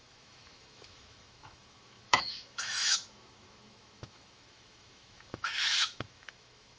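Downy owlet giving two rasping hisses, its begging call for food, about three seconds apart. A sharp click comes just before the first.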